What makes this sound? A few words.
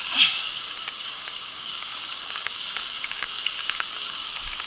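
rain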